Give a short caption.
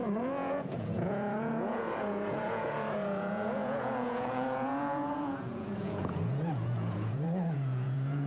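Off-road race trucks' engines revving as a line of vehicles drives past one after another, the pitch climbing and falling again and again as they work through the gears.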